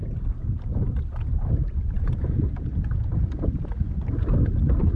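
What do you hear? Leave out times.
Wind buffeting the microphone, a loud low rumble, with scattered small knocks from handling in the kayak.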